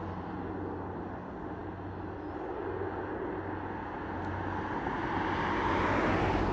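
De Havilland Canada Dash 7's four PT6A turboprops on final approach, a steady propeller drone with a low hum that grows louder from about halfway through as the aircraft comes closer.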